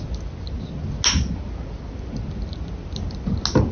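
One sharp click about a second in, then a few fainter clicks near the end, as fingertips press glass camera-lens protectors down onto a phone's camera bump.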